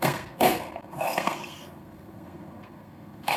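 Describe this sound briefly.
Sharp knocks of small plastic dough tubs on a stone countertop: four in quick succession.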